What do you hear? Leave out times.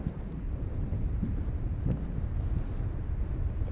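Steady low rumble of wind buffeting the microphone.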